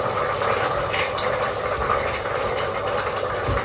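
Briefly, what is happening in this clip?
Broth bubbling steadily at a simmer in a Crockpot Express multicooker's pot while ramen noodles cook.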